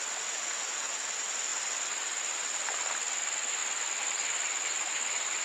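Steady, high-pitched drone of insects (crickets or cicadas) from the riverside forest, over a faint hiss.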